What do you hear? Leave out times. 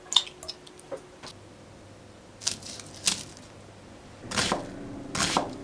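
Close-miked kitchen cooking sounds in quick succession: sharp knife cuts into an onion on a cutting board.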